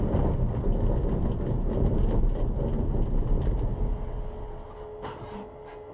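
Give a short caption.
T-10M light aircraft rolling out on a grass strip with its engine off: the wheels and airframe rumble and rattle over the uneven ground.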